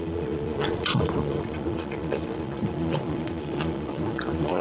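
A man eating with his hands: faint mouth and chewing noises and small scattered clicks, with a sharper click about a second in and a short burst of noise near the end, over a steady low hum.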